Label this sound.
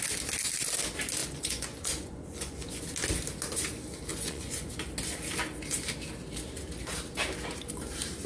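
foil wrapper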